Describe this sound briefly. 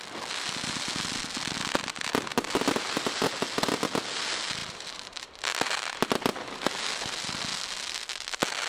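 Consumer fireworks display: a continuous barrage of aerial shells and cake shots bursting, with rapid bangs and crackling, easing off briefly a few times before picking up again.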